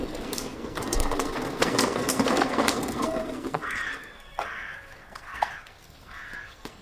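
Hard plastic wheels of a child's ride-on toy car rattling and clicking over brick paving for about four seconds, then a few short bird calls, like crows cawing.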